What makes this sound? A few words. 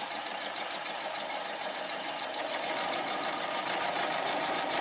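milling machine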